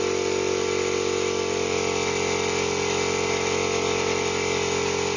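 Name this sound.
air compressor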